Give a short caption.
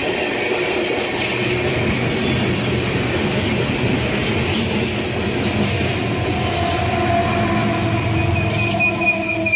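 Cars of a CSX freight train rolling past at close range: steady wheel-on-rail noise with clickety-clack over the rail joints.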